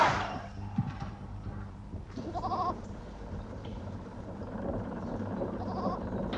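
Background ambience with a short quavering animal call about two and a half seconds in and a fainter one near the end, over a steady low hum. A brief swish at the very start is the loudest moment.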